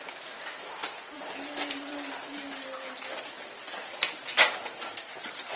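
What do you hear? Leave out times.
Indistinct voices murmuring in the background, with scattered sharp clicks and knocks.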